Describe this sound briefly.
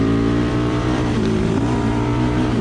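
An off-road vehicle's engine running while riding, revving up and down so its pitch rises and falls again and again, over a constant rushing noise.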